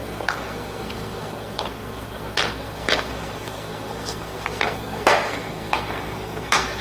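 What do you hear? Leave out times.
Baseballs smacking into leather gloves during throwing practice: about ten sharp pops at irregular intervals from several pairs of players.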